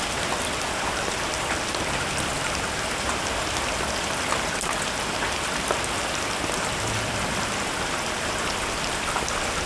Pothières, France - Rain
In the small and almost abandoned Pothières village, rain is persistently falling. Waiting in a bus stop shanty, we are waiting the rain decreases.
31 July 2017, 14:00